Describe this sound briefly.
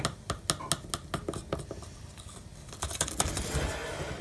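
A paintbrush scraping paint out of a cut-open plastic paint tube and knocking against a plastic cup.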